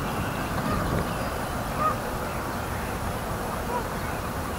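Geese honking faintly in the distance, a couple of short calls, over low outdoor background noise.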